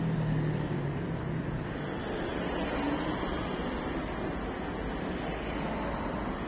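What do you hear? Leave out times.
Traffic on a wet city road.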